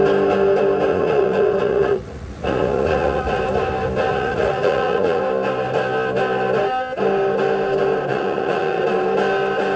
Soundscapes > Nature
bovisand beach, Plymouth
capturing the waves and the rain at Bovisand beach in Plymouth
rain, sea, waves, beach, field-recording, water